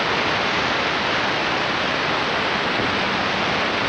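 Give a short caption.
Steady hiss of static from an unrecorded stretch of videotape playing back.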